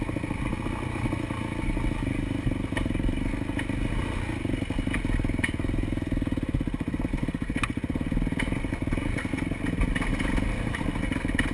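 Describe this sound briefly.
Dirt bike engine being ridden on a trail, revving up and easing off with the throttle.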